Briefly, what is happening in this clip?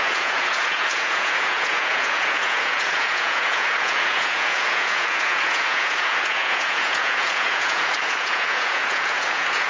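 Audience applauding: a long, steady round of clapping from many hands.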